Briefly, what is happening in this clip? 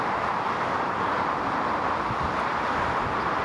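A pair of EMD GP39-2 diesel-electric locomotives running at low speed, a steady drone of their turbocharged V12 diesel engines.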